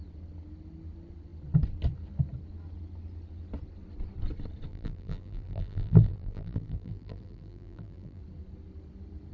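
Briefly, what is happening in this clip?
Outdoor microphone ambience: a steady low hum with scattered soft knocks and clicks.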